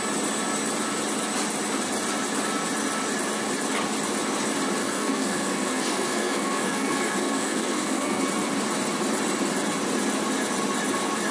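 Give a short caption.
Steady machine whir with a thin, high, steady whine above it, and no welding arc crackle.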